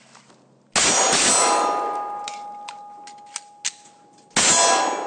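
Pistol shots about half a second in and again near the end. Each is followed by a long ringing tone that slowly dies away, the sound of a hit steel target. Between them come a few sharp clicks as the pistol is reloaded from a magazine pouch.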